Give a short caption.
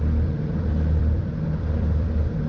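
Twin-engine light aircraft's piston engines and propellers running steadily, heard inside the cockpit.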